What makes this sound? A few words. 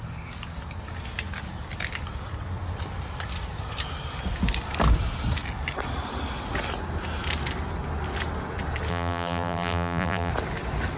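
car door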